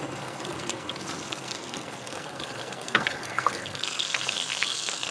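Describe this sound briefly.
Battered chicken leg deep-frying in hot oil in a wok.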